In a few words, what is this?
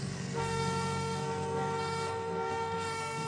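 vehicle horn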